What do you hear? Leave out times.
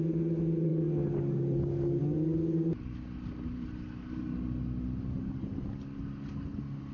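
Outboard motor of an inflatable rubber raiding boat running steadily under way, with wind on the microphone.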